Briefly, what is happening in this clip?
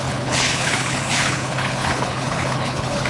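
Volvo B9TL double-decker bus on the move, heard from inside on the upper deck: a steady low diesel engine drone under constant body rattles and road noise. Short air hisses from the bus's air system come through, the loudest one late on.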